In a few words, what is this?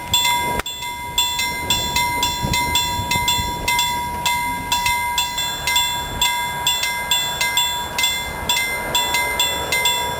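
level crossing bell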